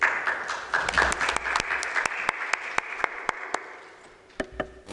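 Audience applauding, with one nearby clapper's sharp claps standing out at about four a second; the applause fades out after about four seconds. A few knocks follow near the end.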